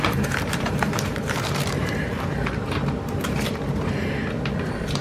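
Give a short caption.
Paper sticker sheets and planner pages being handled: scattered light clicks and rustles.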